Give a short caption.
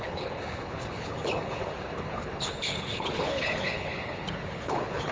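Tennis rally on an indoor hard court.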